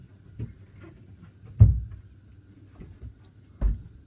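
Two short, dull thumps about two seconds apart, the first the louder, with a few faint ticks between them over a quiet background.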